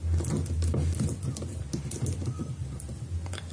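Light clicks and taps of a large jointed plastic robot action figure being handled and posed, its limbs and hard plastic parts knocking together, a few irregular clicks a second.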